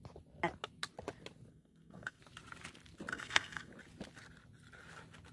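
Irregular crinkling, rustling and small clicks from hands and a metal fork working food on a bed of fresh leaves, with one sharper click a little before three and a half seconds in.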